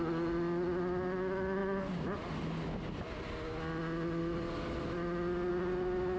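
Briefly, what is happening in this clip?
Motorcycle engine heard from the rider's seat, pulling up through the gears.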